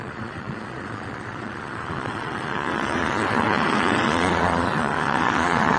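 Road traffic noise: a car approaching on the street, its tyre and engine noise swelling from about two seconds in and staying loud near the end.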